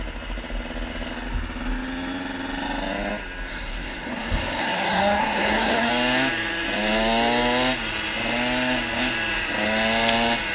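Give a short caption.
Two-stroke dirt bike engines.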